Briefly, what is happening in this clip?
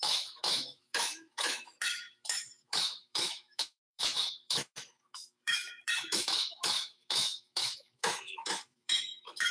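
Metal wheelbarrows struck as percussion instruments by a group of children.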